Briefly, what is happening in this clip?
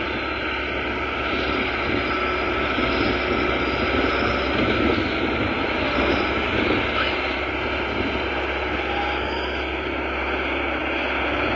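Diesel engine of a wheeled sugarcane loader running steadily as it loads cane into a truck.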